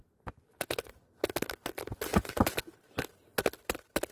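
A run of close knocks and scrapes on the phone as a soccer ball is pressed and bumped against it, some coming in quick clusters.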